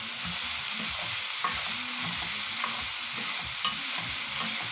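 Sliced vegetables sizzling steadily in a pan over high heat while a wooden spatula stirs them, with three light clicks of the spatula against the pan.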